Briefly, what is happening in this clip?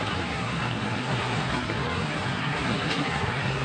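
A metal spatula clattering rapidly against a wok during stir-frying.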